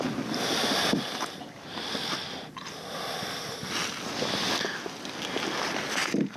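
Rustling and scraping handling noise with a couple of sharp knocks as a thornback ray is held and unhooked by hand, close to the microphone.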